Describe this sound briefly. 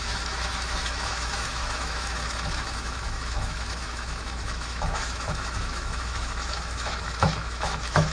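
Shredded potato pancake batter sizzling steadily in hot oil in a frying pan while a spoon spreads and presses it flat.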